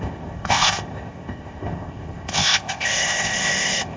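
Canon Autoboy Epo 35 mm compact film camera's built-in motors working: a brief whir about a second in, another brief whir a couple of seconds later, then about a second of steady motor whine that stops sharply, typical of the shutter firing and the motor winding on the film.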